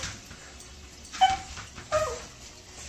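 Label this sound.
dog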